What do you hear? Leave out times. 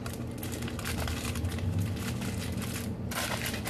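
Small plastic bags of diamond-painting drills being handled.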